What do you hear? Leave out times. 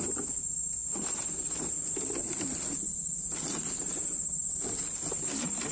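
A steady, high-pitched insect trill from a swamp chorus (crickets), with irregular rustling and crackling as palm fronds and grass are pushed aside in shallow water.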